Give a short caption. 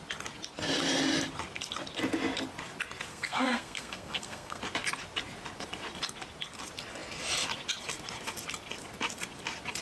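Close-up eating sounds: chewing, smacking and slurping of black-bean-sauce instant noodles, with chopsticks clicking on the dishes. A few short hums or murmurs are mixed in.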